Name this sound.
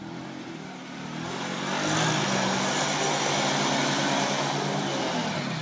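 ATV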